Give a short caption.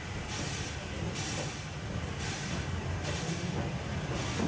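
Steam locomotive exhaust.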